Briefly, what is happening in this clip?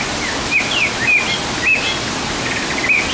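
Small birds chirping in quick bursts over a steady rush of flowing water.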